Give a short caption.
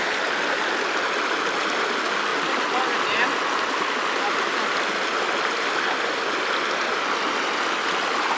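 Small creek water running over rocks and a fallen-log jam in a little cascade, a steady rush of water.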